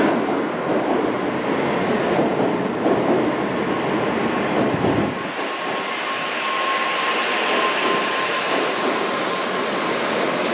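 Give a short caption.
N700-series Tokaido Shinkansen train running into the station along the platform.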